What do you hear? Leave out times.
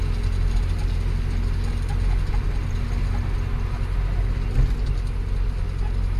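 Ashok Leyland 1214 truck's diesel engine and road noise heard from inside the cab while cruising, a steady low rumble.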